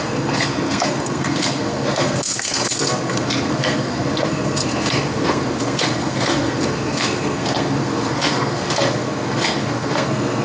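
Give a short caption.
Engine hoist lifting a cast-iron cylinder head out of a 6.5 turbo diesel.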